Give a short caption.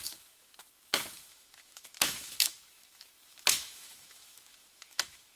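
Machete chopping into a wooden pole.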